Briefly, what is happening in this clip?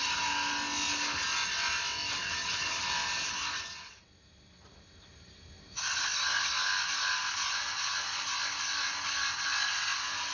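Steel pinion gear being ground against a thin abrasive disc spinning on a bench grinder: a loud, steady, high grinding hiss in several spells with short breaks between them.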